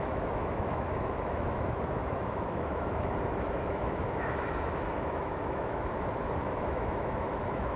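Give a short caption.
Steady outdoor background noise, a constant distant hum like far-off traffic, with no distinct events.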